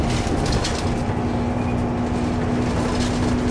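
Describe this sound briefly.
Scania K320UB bus with ZF Ecomat automatic gearbox under way, heard from inside the cabin: a steady rumble of engine and road with a clear driveline whine on top.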